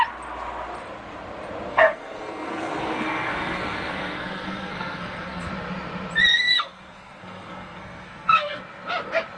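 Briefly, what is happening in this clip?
Eight-week-old Samoyed puppies yipping and barking in play.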